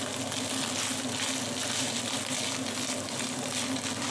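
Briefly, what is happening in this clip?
Minced meat sizzling and crackling in a frying pan while it is stirred with a wooden spoon.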